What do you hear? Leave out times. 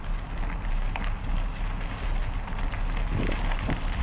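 Mountain bike tyres rolling steadily over a gravel path, a crackly crunch with scattered small clicks, under a steady low rush of wind on the microphone.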